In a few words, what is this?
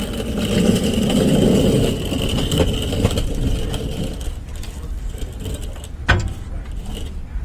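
vehicle engine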